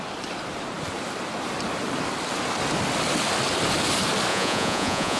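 Whitewater river rapids rushing, a steady noise of churning water that grows gradually louder.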